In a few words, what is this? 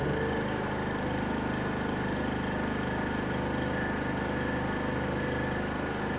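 generator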